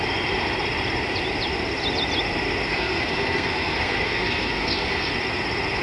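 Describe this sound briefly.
Wild birds giving frequent short, rising chirps and brief whistled notes over a steady insect drone and background hiss.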